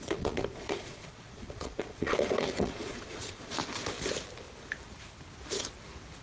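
Slime being squeezed and stretched by hand, giving scattered small sticky clicks and crackles in a few short clusters.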